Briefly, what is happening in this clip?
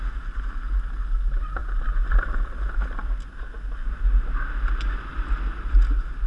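Mountain bike descending at speed, heard from a camera mounted on the rider: wind rushes over the microphone while the tyres and frame rattle and knock over the dirt trail and wooden boardwalk.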